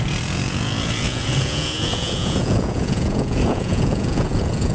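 A vehicle engine running under way, with a steady rushing noise over it. A thin high whine sounds for about two seconds near the start.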